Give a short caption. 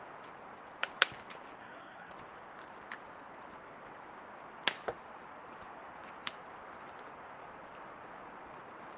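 Spruce branches being cut and broken off a fallen spruce trunk.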